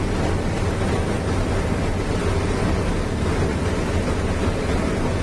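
Scania-Vabis 'Jacaré' truck's diesel engine running steadily while pulling a load of about 12 tonnes, heard as a loud, even drone from inside the cab.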